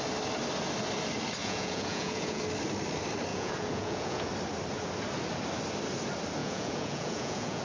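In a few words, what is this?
steam train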